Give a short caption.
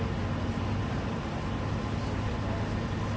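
Steady low vehicle drone, a constant hum under an even wash of noise, with no change in pitch or level.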